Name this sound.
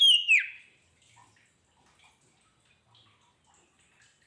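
magpie-robin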